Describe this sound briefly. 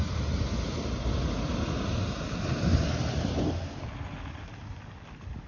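A car driving through deep, flowing floodwater.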